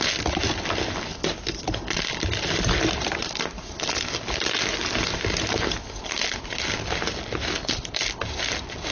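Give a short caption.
Blocks of plain gym chalk being crushed and crumbled between bare hands.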